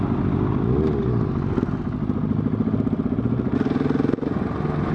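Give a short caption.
Single-cylinder engine of a KTM 690 SMC R motorcycle running at low revs as it rolls along.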